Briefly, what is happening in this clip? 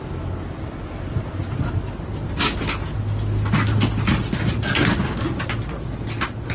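Short knocks and rustles from a plastic dog toilet tray being handled and set down on a tarp: several scattered sharp sounds.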